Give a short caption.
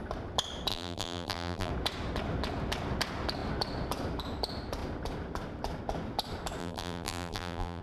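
Hand thumps and knocks as a foil-faced rigid foam insulation board is pushed and tapped into place in a steel wall framing.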